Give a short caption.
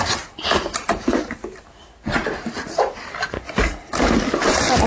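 Cardboard toy-train boxes being lifted, slid and shuffled in a cardboard shipping carton with crumpled newspaper packing: irregular rustling and light knocks of cardboard against cardboard.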